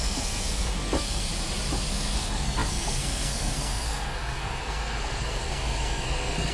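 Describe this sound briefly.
Baldwin 2-8-2 steam locomotive hissing steam over a steady low rumble.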